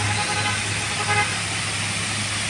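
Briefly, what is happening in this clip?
Steady rushing of a wide waterfall as water pours down a steep rock face.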